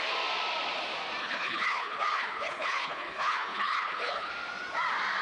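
Large crowd of high, young voices cheering and shouting without a break, with a surge of louder shouting just before the end.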